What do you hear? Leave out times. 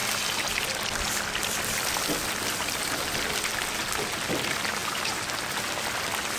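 Chicken deep-frying in hot oil in a cast-iron gamasot cauldron.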